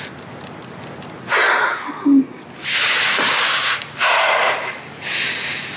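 A woman breathing audibly: a series of short, breathy breaths, each lasting well under a second.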